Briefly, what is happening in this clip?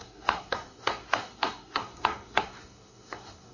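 Kitchen knife chopping garlic cloves on a wooden cutting board.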